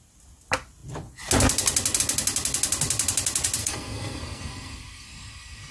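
Gas stove burner's electric igniter clicking rapidly, about ten clicks a second for a couple of seconds, then a faint hiss as the gas burns. A single knock near the end.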